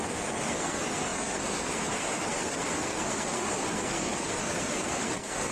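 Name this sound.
background noise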